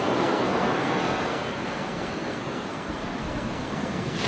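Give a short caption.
Ocean surf.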